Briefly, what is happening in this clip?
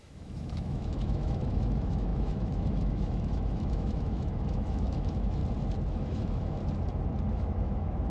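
Road and engine noise of a vehicle driving on a highway, heard from inside the cabin.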